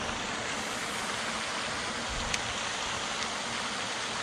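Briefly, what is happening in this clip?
A steady, even rushing hiss with no voice in it, broken only by a couple of faint ticks.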